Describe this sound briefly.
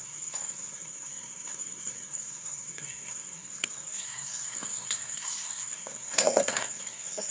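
Steady high-pitched insect trilling throughout.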